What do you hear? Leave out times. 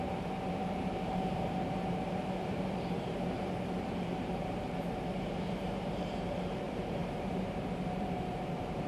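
Tokyo Metro 02 series VVVF-controlled subway car running at speed, heard from inside the car: a steady rumble of wheels and running gear with a faint steady whine running through it.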